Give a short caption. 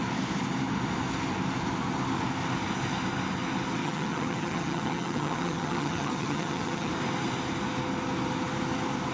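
Claas Lexion 650 combine harvester running at work while cutting barley: a steady engine and machinery drone with a constant whine held through it.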